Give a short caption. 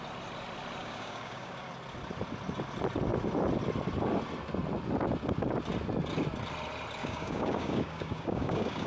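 Peterbilt 379 log truck's diesel engine running at low speed as the loaded rig moves past, with faint whining tones that rise and fall.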